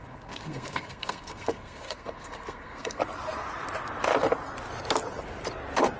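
Hard plastic clicks and knocks as the plastic battery cover carrying the engine computer (PCM) is worked back into place, with a short scrape before the loudest knocks about four seconds in and again near the end.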